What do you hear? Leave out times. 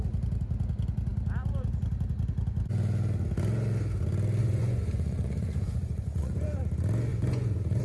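ATV engines idling and running at low speed, a steady low drone, with people talking over it.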